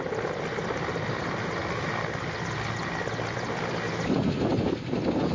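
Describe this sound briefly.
Helicopter running loudly, its rotor giving a fast steady chop with a high steady whine over it.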